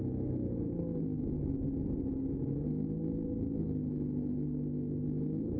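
Jetboat engine running hard under way, its pitch dipping and rising a few times as the throttle is eased and opened again.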